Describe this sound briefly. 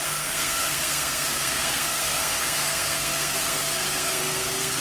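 1986 Audi Quattro's turbocharged five-cylinder engine running under load on a rolling road. Its note climbs.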